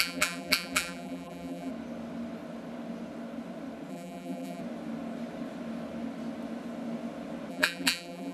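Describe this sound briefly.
Sharp clicks of handheld kinetic-energy (self-powered) wireless switches being pressed and released, each press sending a signal to the dimmer. The clicks come singly and in pairs.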